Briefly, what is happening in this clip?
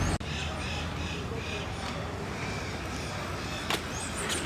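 Street noise with a motor vehicle's engine running steadily.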